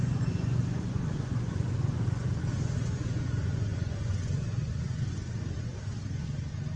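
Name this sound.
vehicle engine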